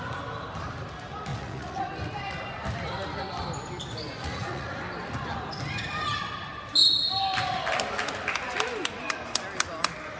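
Spectators chattering in a gymnasium, with a referee's whistle blown sharply once about six and a half seconds in, followed by a run of quick basketball bounces on the hardwood court.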